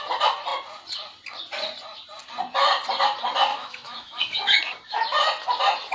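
Chickens clucking on and off, loudest at the very start, around three seconds in and again around five to six seconds in.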